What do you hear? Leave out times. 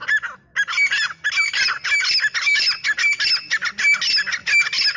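Grey francolin (teetar) calling.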